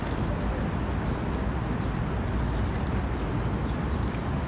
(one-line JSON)
{"title": "대한민국 서울특별시 서초구 양재동 양재천로 144 - Yangjaecheon, Summer, Rain Gutter, Cicada", "date": "2019-07-27 15:36:00", "description": "Yangjaecheon Stream, Summer, Rain Gutter, Cicada\n양재천, 여름, 빗물받이, 매미소리", "latitude": "37.48", "longitude": "127.04", "altitude": "30", "timezone": "Asia/Seoul"}